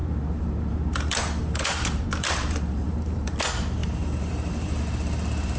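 A run of sharp mechanical clicks, four of them loud, between about one and three and a half seconds in, over a faint steady low hum: the transport control keys of a 1968 Sony TC-560D reel-to-reel tape deck being pressed by hand to start playback.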